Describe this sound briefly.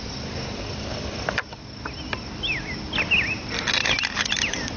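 Outdoor ambience: a steady high-pitched whine with bird chirps scattered throughout and a low, even rumble. Several sharp clicks break through.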